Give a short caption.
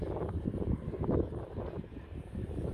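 Wind on the microphone over a low steady hum, with irregular knocks from footsteps along a boat's side deck.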